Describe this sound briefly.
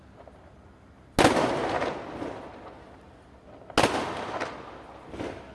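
Aerial firework shells bursting one after another.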